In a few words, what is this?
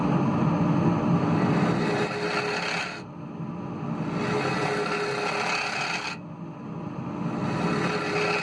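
wood lathe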